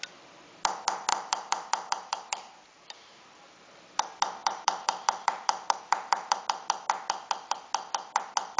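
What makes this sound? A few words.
engraving chisel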